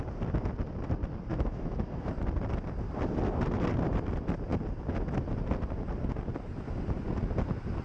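Wind buffeting the microphone on a bicycle ridden fast: a loud, steady low rush with constant flutter.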